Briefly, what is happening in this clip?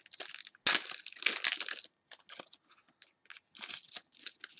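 Plastic wrapper of a trading-card pack crinkling and tearing as it is handled and opened.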